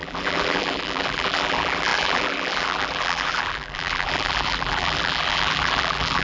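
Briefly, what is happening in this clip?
Ski edges carving and scraping on packed snow in a continuous run, swelling and easing with each turn, with wind buffeting the camera microphone.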